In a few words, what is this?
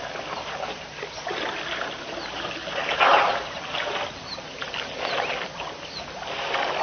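waterhole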